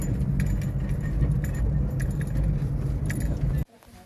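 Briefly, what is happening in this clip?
Car driving on a rough dirt road, heard inside the cabin: a steady low engine and road rumble with frequent small rattles and clicks from the bumpy surface.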